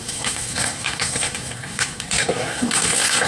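Scattered light clicks and taps of things being handled and set down on a kitchen counter, coming irregularly from about half a second in.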